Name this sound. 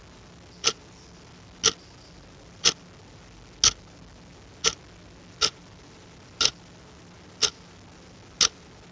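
clock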